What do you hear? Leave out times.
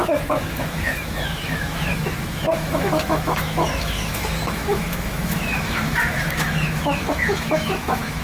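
A rooster and two hens clucking softly as they feed on rice, with a busy patter of quick beak taps as they peck from the dish.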